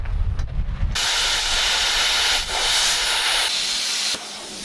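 A low rumble for about a second, then the steady hiss of an electric welding arc on steel channel for about three seconds, cutting off sharply near the end.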